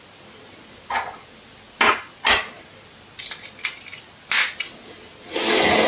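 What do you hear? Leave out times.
Small steel tool parts (sockets, bits and an extension bar) clicking and clacking against each other and the plastic case as they are picked up and put together, about ten separate clicks.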